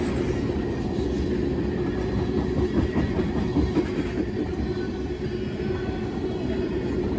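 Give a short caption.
Freight train tank cars rolling past at close range: a steady, loud rumble of steel wheels on the rails, with occasional clicks from the wheels.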